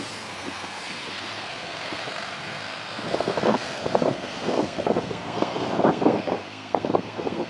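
Jet engines of an AirAsia Airbus A320-family airliner running at taxi power as it turns on the runway, a steady hiss. From about three seconds in, irregular gusts of wind buffet the microphone.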